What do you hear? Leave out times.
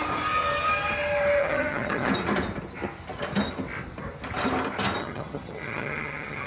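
Long-reach excavator's diesel engine running under load, with a hydraulic whine that shifts in pitch as the boom and bucket move.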